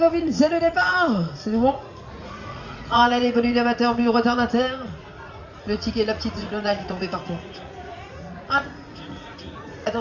St-Omer (Pas-de-Calais)
Ducasse - fête foraine
ambiance - extrait 2 - fin d'après-midi
Fostex FR2 + AudioTechnica BP425
France métropolitaine, France, 27 February 2022